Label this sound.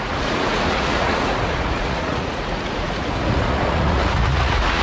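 ocean waves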